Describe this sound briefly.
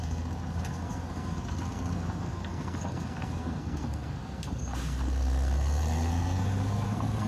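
Caterpillar D6R XL bulldozer's diesel engine running hard as the dozer works earth.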